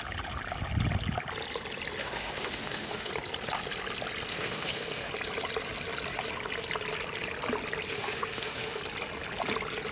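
Water running steadily through a small gap cut in a paddy-field bank, trickling and pouring into a fine mesh net, with small splashy ticks throughout.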